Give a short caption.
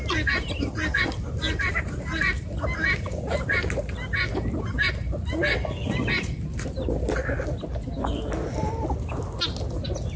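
Short clucking calls from a feeding flock of guinea fowl and chickens.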